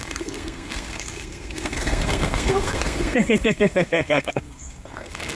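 A flock of feral pigeons crowding around scattered feed, cooing and flapping. A little past the middle comes the loudest sound, a quick run of about ten loud pulses lasting just over a second.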